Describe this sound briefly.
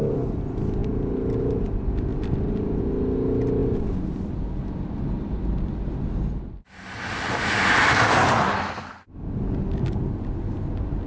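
2021 BMW 420d's four-cylinder turbodiesel heard from inside the cabin, driving with a steady drone and road rumble. Its note rises under acceleration and drops with each upshift.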